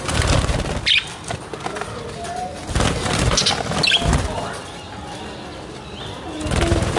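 Budgerigars flapping their wings in three bursts of fluttering, with a few short, high chirps in between.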